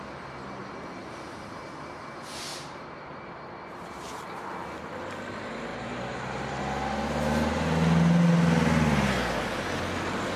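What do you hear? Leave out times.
Diesel engines of Class 66 locomotives, two-stroke V12s, running with a steady low hum as the train creeps by at walking pace.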